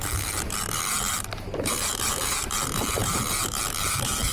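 Conventional saltwater fishing reel being cranked hard against a hooked fish, its gears giving a steady whir with a ratcheting click. The cranking breaks off briefly about one and a half seconds in, then picks up again.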